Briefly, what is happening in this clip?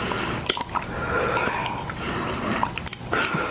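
Wet chewing and mouth sounds of eating sauce-covered seafood, with many small clicks and smacks.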